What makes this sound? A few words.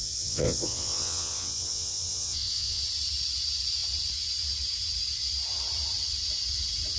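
sandblaster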